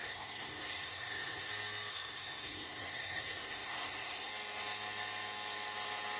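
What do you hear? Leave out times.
A Milwaukee M18 FUEL 9-inch brushless cordless cut-off saw spins up with a rising whine.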